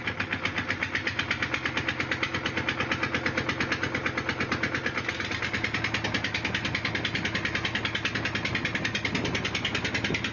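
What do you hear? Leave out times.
A wooden fishing boat's engine running steadily under way, with a fast, even chugging pulse.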